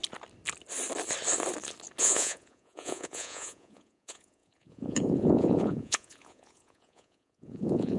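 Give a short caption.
Close-miked chewing of stir-fried yellow noodles: wet mouth sounds in irregular bursts with short pauses between them.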